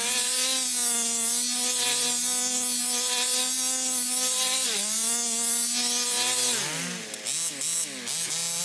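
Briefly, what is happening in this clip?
Small two-stroke petrol engine of a large-scale Baja RC buggy running at high revs, its note fading and returning as the car drives away and back.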